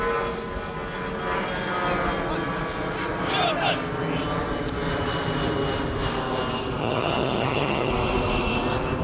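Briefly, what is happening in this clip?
An aircraft passing overhead.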